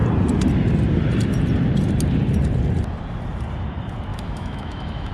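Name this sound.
microphone rumble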